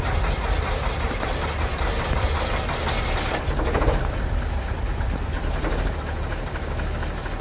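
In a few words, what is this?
truck engine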